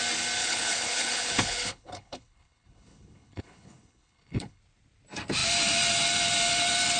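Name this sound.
electric screwdriver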